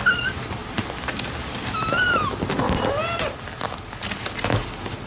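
Young kitten mewing in three short, high-pitched calls, the longest about two seconds in: a kitten calling for its mother. Several sharp taps fall in the second half.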